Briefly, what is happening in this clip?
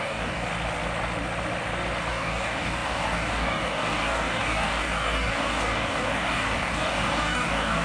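Heavy diesel engine of earthmoving machinery running steadily, getting gradually louder.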